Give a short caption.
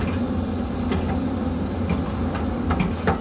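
Hyundai 220 crawler excavator's diesel engine running steadily under digging load, with scattered knocks and clicks as the bucket works the soil.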